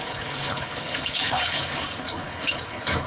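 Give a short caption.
Soaked rice being tipped from a steel bowl into a pot of boiling water, over a steady bubbling hiss.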